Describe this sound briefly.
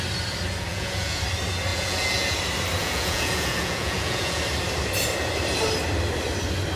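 Double-stack container well cars of a freight train rolling past at close range.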